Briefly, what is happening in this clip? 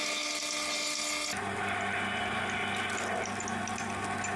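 Sieg C3 mini lathe running with a steady motor hum while a drill bit in the tailstock chuck drills a small brass workpiece.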